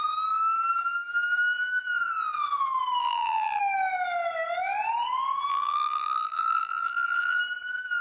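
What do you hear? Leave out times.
Tornado motorcycle emergency kit's siren speaker sounding its wail tone, switched on from the handlebar control.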